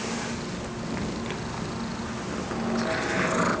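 A hairless Sphynx cat purring close to the microphone, a steady low rumble.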